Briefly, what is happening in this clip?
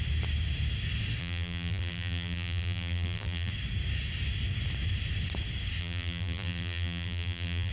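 Night ambience: a steady insect chorus of the cricket kind over a low rumble, with scattered sharp clicks.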